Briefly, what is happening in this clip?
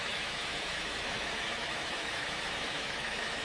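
Band sawmill blade running and ripping lengthwise through an acacia log: a steady, unbroken sawing noise.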